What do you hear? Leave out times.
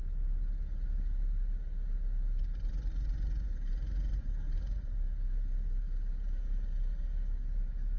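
80cc racing kart engine running at speed in a race, steady with small rises and dips and a heavy low rumble.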